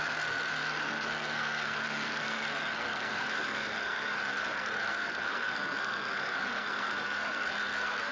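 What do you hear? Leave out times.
Onboard sound of a BMW R1200GS's boxer-twin engine pulling at road speed under a loud rush of wind, with a constant high whine.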